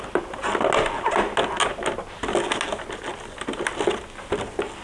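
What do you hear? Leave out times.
Plastic covers of a split air conditioner's indoor unit being handled and pressed into place by hand: irregular clicks, taps and light rattles, with a few sharper snaps among them.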